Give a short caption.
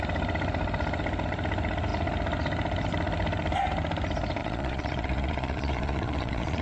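A small engine running steadily at low revs.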